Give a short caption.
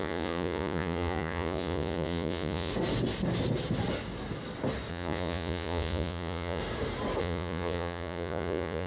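Passenger train wheels running over the track.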